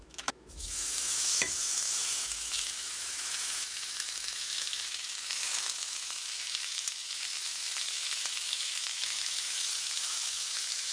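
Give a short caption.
Food sizzling in a hot frying pan: whole onion, leeks and garlic charring as they are turned with metal tongs.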